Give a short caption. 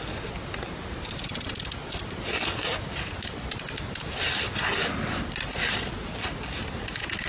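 Scissors snipping paper in a run of short, faint, irregular cuts, with light paper handling between them.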